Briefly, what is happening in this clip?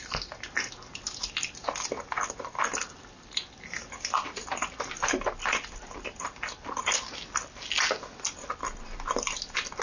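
Close-miked eating: sticky, wet chewing and biting of gelatinous spicy pork tail and beef bone marrow, a steady stream of quick smacks and clicks with a few louder bites.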